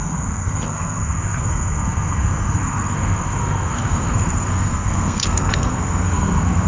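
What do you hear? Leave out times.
Hands sloshing and splashing in shallow stream water, with short splashes now and then, over a steady low hum and a steady high whine.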